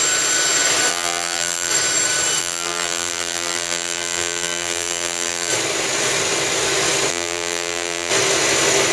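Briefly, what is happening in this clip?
Electric sawmill machinery running: a Timbery band sawmill and its twin-blade edger, driven by electric motors, give a steady high whine over a noisy hum.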